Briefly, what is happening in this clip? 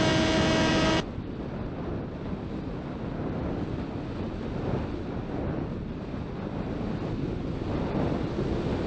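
Onboard an RC model airplane in flight.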